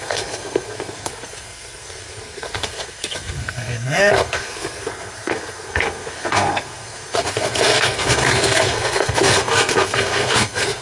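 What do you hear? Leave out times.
Hands handling a soldering station's plastic case, its iron lead and plug, and a cardboard box: scattered clicks, knocks and rustles.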